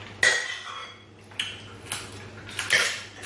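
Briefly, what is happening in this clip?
Metal spoon clinking and scraping against a ceramic plate, with close-miked eating sounds, in a string of short, sharp knocks.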